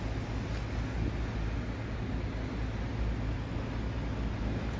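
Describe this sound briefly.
Scania 94D truck's diesel engine idling steadily.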